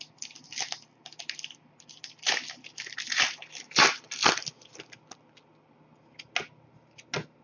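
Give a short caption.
Plastic wrapper of a Panini Select hockey card pack crinkling and tearing in repeated bursts as it is opened and crumpled.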